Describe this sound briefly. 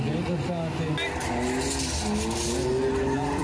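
BMW E36 drift car's engine revving hard and falling back again and again, with tyres squealing as it drifts.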